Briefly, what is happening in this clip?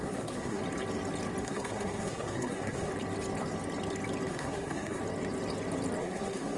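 Reef aquarium water circulating: a steady rush and trickle of moving water under the constant hum of the tank's pumps.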